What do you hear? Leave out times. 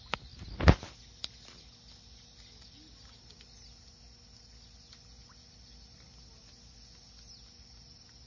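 Insects chirping faintly and steadily in the grass.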